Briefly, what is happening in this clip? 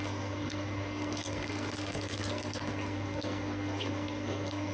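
A man chewing baked corn and chickpea puff snacks (Baked Wotsits).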